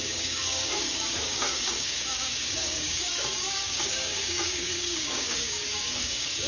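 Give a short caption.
Pork chops and corn frying on the stove: a steady sizzle of hot grease, with a spoon stirring in the pot.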